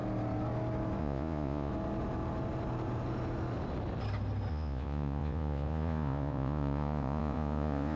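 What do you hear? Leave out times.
Trophy truck's V8 engine heard from inside the cockpit, driving under load over a constant rush of wind and tyre noise.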